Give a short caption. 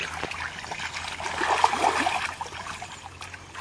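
Shallow muddy water splashing and sloshing in uneven spells as hands grope through the mud for fish, with scattered sharp clicks and slaps.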